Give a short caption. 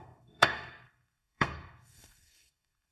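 A thick milled 7075 aluminium plate knocking down onto a wooden workbench.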